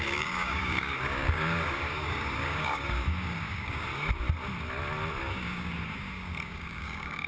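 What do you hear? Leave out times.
Motocross bike engine revving hard and rising and falling in pitch as the rider shifts and works the throttle through turns.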